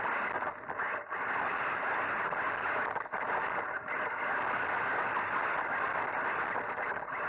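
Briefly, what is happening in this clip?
RC buggy driving hard over dirt, heard from the camera riding on it: a loud, steady rush of drivetrain and tyres throwing dirt, with many sharp clicks and knocks.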